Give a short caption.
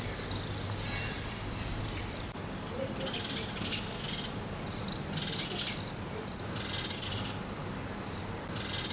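Small birds chirping outdoors.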